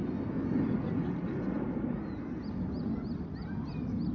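Low rumble of Blue Impulse Kawasaki T-4 jets receding overhead, slowly fading. In the second half a small bird gives a run of short high chirps, about three a second.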